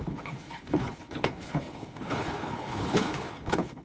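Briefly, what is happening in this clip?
A cardboard box lid is lifted off and its inner cardboard flaps are folded open, with scattered taps, scrapes and rustling.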